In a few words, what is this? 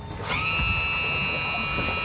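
hoist motor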